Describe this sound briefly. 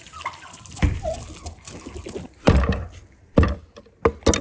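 Farmyard poultry calling.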